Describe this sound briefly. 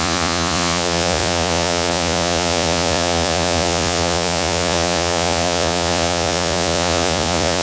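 Mountain stream rushing over boulders in small cascades: a steady, loud rush of water. It shifts a little in tone and level a few times.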